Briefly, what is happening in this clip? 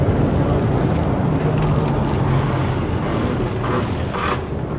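Steady low drone of a lorry's diesel engine and road noise inside the cab as it moves off.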